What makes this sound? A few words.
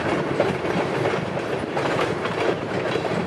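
freight train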